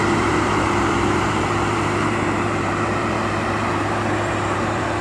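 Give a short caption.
Diesel engine of a Plasser track maintenance machine running steadily as the machine rolls past on the rails.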